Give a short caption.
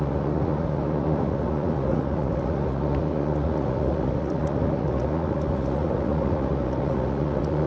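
Steady road and engine noise inside a moving car's cabin at highway speed, with an even low hum.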